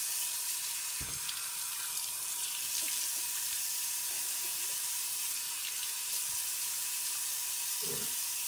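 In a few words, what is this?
faucet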